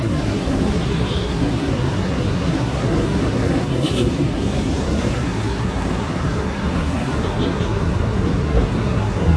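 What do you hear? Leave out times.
Steady rumble of trains and road traffic.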